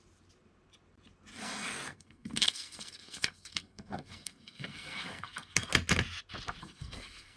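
A craft knife drawn along a steel ruler, cutting through printed paper mounted on styrene board, about a second in. Then several sharp knocks and scraping and rubbing sounds as the ruler is shifted and the cut piece is pulled free of the sheet.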